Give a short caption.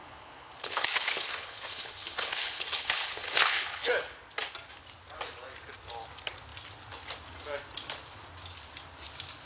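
Armoured sword-fighting bout: flurries of sharp knocks and clatters as weapons strike each other, the shield and the armour.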